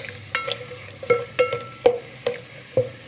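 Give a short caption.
Sliced onions sizzling in hot ghee in a metal pot, stirred with a plastic spatula that scrapes and knocks against the pot. The sizzle is a steady hiss.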